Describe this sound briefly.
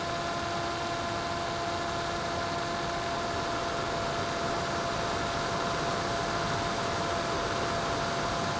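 Electric motor and propeller of a Penguin FPV model plane in flight, heard through its onboard camera: a steady whine of several held tones over a rush of wind.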